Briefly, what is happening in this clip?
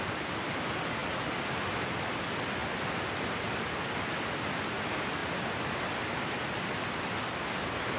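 Compressed air hissing out of an Adachi air compressor's tank through its opened valve as the pressure drops.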